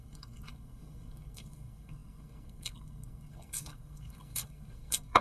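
Eating sounds at close range: wet chewing and short slurps of glass noodles in mala xiang guo, with a louder short mouth sound near the end.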